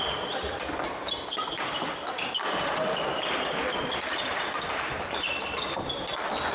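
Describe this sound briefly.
Badminton play in a large sports hall: sharp racket strikes on shuttlecocks and footfalls, with short high squeaks of shoes on the wooden floor, over a hubbub of distant voices from the other courts.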